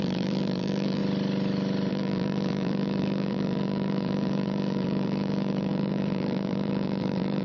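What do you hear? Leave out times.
Pumpboat engine running steadily while under way: one loud, even droning note that holds the same pitch throughout.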